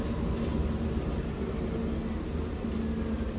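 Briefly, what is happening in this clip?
Inside a moving 1999 Volvo B10L bus: the rear-mounted engine and driveline run steadily under road noise. Its low drone shifts in pitch now and then as the bus changes speed.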